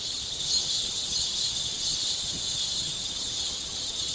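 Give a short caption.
Steady outdoor chorus of insects, a dense high-pitched shrilling that swells and fades a little but never stops.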